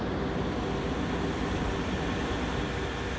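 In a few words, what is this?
tow truck winch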